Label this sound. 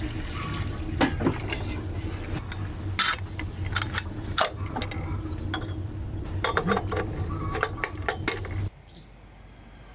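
pots and utensils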